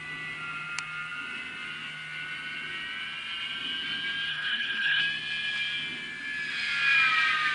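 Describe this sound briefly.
Electric RC glider's Hacker B50 motor and 16x16 propeller whining overhead, the pitch creeping up.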